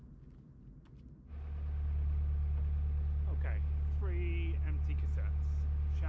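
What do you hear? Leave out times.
Narrowboat's diesel engine running under way, a steady low drone.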